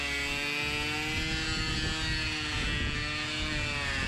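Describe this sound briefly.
Die grinder with a small cutoff wheel cutting a slot in a black plastic bumper part.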